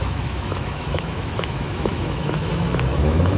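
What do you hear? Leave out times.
A motor vehicle passing close by on the street, its engine pitch falling as it goes past.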